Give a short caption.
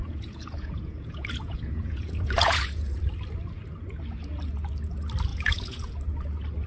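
Small waves lapping and trickling over a pebble shore at the water's edge, with a few louder splashes, over a low steady rumble.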